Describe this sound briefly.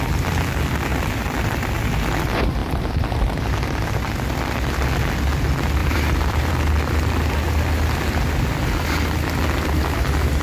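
Steady, heavy rain falling.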